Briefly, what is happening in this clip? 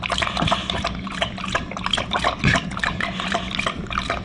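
English bulldog lapping water from a stainless steel bowl.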